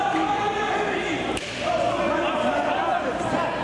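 Spectators shouting and yelling around the fight cage, many voices overlapping, with one sharp smack about one and a half seconds in.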